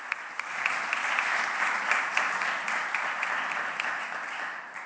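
Audience applauding in a hall, many hands clapping at once, dying away near the end.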